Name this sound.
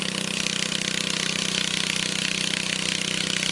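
tractor engine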